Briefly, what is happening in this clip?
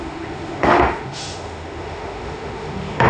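Plate set down on a wooden table and an ice bar laid on it: a few light clicks.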